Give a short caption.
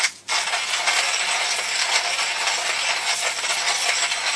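Rhinowares hand coffee grinder cranked at an even speed, its burrs steadily crunching through whole coffee beans at the finest grind setting.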